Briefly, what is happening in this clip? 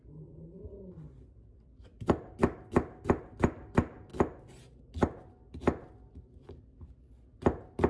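Chef's knife slicing onions on a cutting board.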